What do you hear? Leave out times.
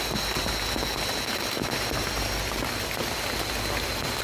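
Light drizzle falling on a camp tarp and forest leaves, with many scattered drips tapping.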